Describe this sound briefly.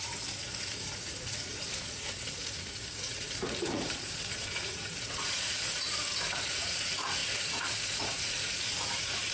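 Sliced onions sizzling in hot oil with tempered cumin and mustard seeds in a stainless steel pressure cooker.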